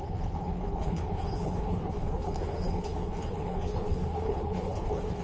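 Hyderabad Metro train running between stations, heard from inside the carriage: a steady low rumble of the car rolling on the track, with a few faint ticks.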